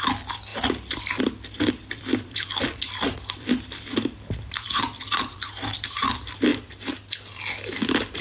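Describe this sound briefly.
Ice being bitten and chewed close to the microphone: a quick, dense run of sharp crunches as a chunk of clear ice breaks between the teeth.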